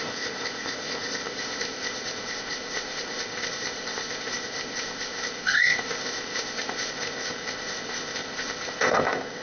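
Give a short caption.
Tesla B 101 reel-to-reel tape recorder fast-winding its tape: a quiet, steady whir with fine, even ticking from the spinning reels.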